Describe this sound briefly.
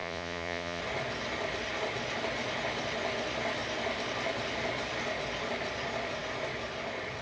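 Bachmann G-scale locomotive's electric motor and gear drive running with its driving wheels turning on a roller test stand, whirring.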